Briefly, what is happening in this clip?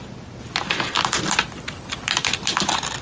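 Paper foundation and quilting fabric handled by hand: on and off, paper rustles and crinkles with small sharp clicks, as pins are pulled and the block is shifted.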